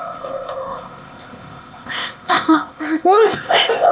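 A long, high-pitched, slightly falling squeal of laughter for about the first second, then a short lull, then bursts of laughter and excited voices from about two seconds in.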